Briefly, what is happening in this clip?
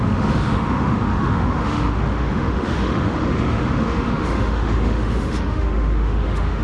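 Steady roadside traffic noise with a heavy low rumble, loud and unbroken.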